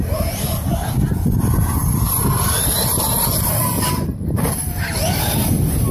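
Brushless electric motor of a large-scale RC short-course truck running on an 8S battery, a faint whine rising and falling in pitch as it is throttled up for a jump and let off, over a heavy low rumble.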